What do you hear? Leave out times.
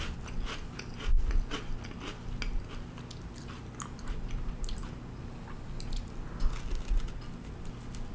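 Close-miked eating of a Pillsbury Cinnamon Toast Crunch cookie: chewing and biting.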